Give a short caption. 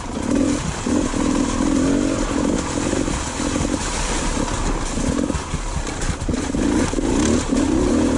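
Enduro dirt bike engine running as the bike is ridden over rough forest trail.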